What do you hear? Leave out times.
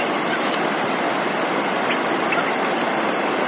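Steady, even rushing ambience, like water running or wind moving through the valley.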